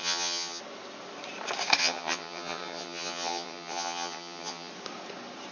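Handling noise: a paper manual being set down and a small plastic transistor-radio case being picked up and turned over, giving scattered light rustles, scrapes and clicks.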